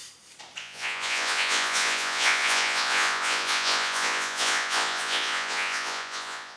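Audience applauding: many hands clapping at once, swelling about a second in and dying away near the end.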